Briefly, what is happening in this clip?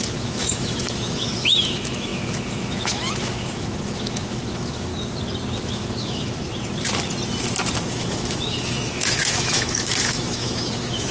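Outdoor ambience of small birds chirping over a steady low hum, with short crackles and rustles of dry twigs as kittens scramble and play-fight in a brush pile.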